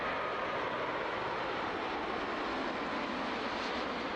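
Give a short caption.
Boeing 787-8's Rolls-Royce Trent 1000 turbofans on final approach, passing close by.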